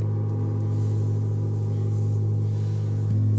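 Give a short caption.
Large tuned planetary moon gong played continuously with soft felt mallets.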